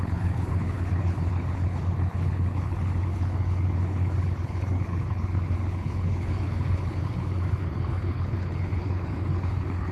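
A small boat's engine running steadily as the boat cruises slowly across calm water, a constant low drone.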